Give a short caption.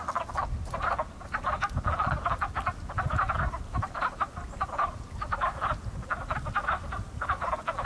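A spring chorus of many pond frogs calling at once: a dense, unbroken mass of short, overlapping croaks, like crows cawing.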